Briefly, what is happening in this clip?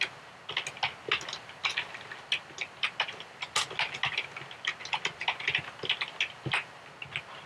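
Typing on a computer keyboard.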